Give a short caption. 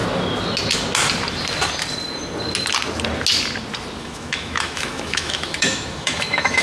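Socket ratchet wrench clicking in quick runs while undoing a bolt on a car's lower engine mount, with a few sharp metal knocks of the tool.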